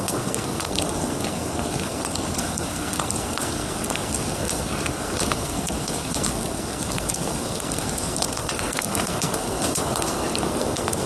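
Wood campfire crackling: irregular sharp pops over a steady low background, the pops coming more often near the end.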